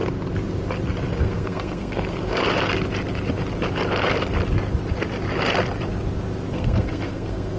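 Blue plastic tarp crinkling in several short bursts as it is handled and pulled against a boat's railing while being tied down.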